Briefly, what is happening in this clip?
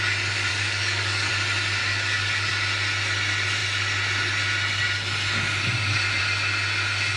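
Bead blaster in a blast cabinet hissing steadily as it strips paint from a cracked aircraft fairing, over a steady low hum.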